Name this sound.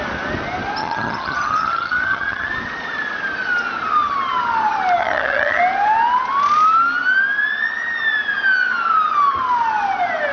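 police siren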